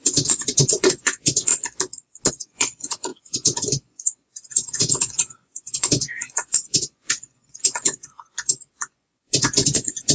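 Fast typing on a computer keyboard: quick runs of key clicks, broken by short pauses every few seconds.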